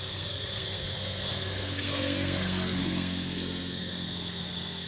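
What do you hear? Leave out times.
Steady high-pitched drone of insects in the trees.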